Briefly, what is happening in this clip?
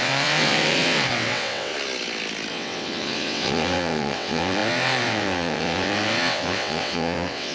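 Chainsaw cutting up a fallen tree, the engine revving up and falling back again and again as it works through the wood, with a few brief drops toward idle between cuts and longer held high-revving cuts later on.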